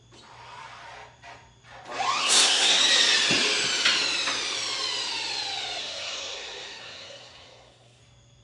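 A few light knocks of wood being handled, then an electric miter saw starts up with a rising whine and briefly cuts a wooden slat. The blade then coasts down to a stop, its whine falling in pitch and fading over about five seconds.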